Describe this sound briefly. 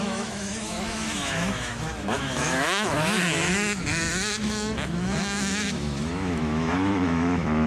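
Motocross bike engine revving hard and backing off over and over as it is ridden round a dirt track, the pitch climbing and dropping with each burst of throttle and gear change.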